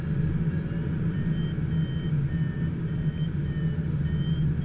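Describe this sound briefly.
Steady low rumble of airflow in the cockpit of an HK-36 Dimona motor glider gliding with its engine shut down and propeller stopped. A faint high tone wavers slowly in pitch throughout.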